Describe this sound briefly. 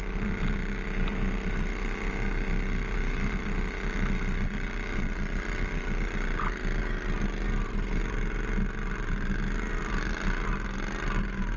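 Modified garden tractor engine running at full throttle under load, pulling a weight sled.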